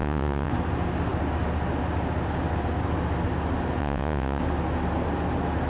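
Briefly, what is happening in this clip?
Marine diesel engine of the tugboat running steadily.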